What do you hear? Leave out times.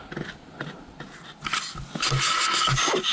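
Tent fabric and gear rustling and scraping close by as someone gets into a tent.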